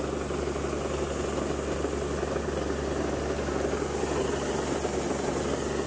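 Combine harvester's engine running steadily at load while it unloads its grain tank of paddy into a tractor trolley.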